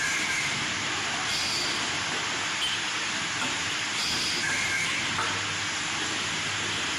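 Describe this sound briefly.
Steady loud hiss of running workshop machinery.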